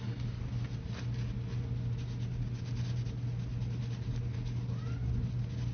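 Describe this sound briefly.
Female domestic cat in heat meowing: a faint short call.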